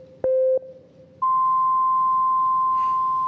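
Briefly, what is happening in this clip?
Japanese noon time signal.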